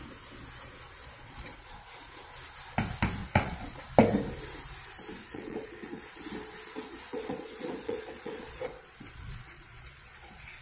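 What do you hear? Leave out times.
A sponge scrubbing an aluminium saucepan with a soap-and-bicarbonate cleaning paste: a steady rough rubbing.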